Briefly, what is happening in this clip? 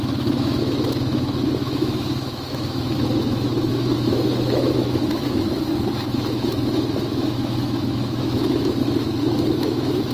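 A small motor vehicle running steadily as it travels along a road: a constant low hum under rough road rumble.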